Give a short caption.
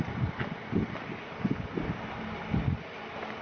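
Wind buffeting a handheld camera's microphone.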